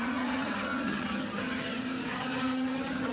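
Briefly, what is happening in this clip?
Honda Civic hatchback rally car's engine revving hard on a tarmac stage, its pitch climbing and dropping with gear changes and lifts.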